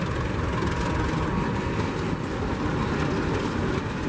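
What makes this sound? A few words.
diesel locomotive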